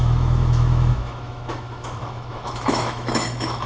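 A vehicle engine running with a steady low rumble that drops sharply about a second in, leaving a weaker hum. From past the middle, loose metal bolts and tools clink and rattle as hands rummage through a pile of hardware on the workbench.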